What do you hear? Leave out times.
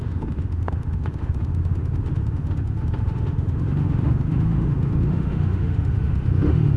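Honda Tiger motorcycle's single-cylinder engine running while riding a rough dirt trail, with a steady low rumble and a few sharp knocks and rattles from the bumps.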